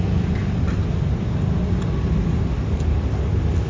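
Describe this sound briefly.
Steady low rumble of passing street traffic, with a few faint light clicks.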